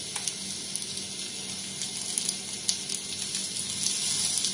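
Chicken tikka pieces sizzling steadily in oil on a flat tawa griddle, with scattered small pops and clicks; the pieces are browned and cooked through.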